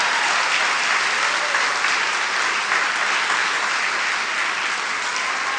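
Congregation applauding: a steady, dense round of clapping from many people that eases slightly near the end.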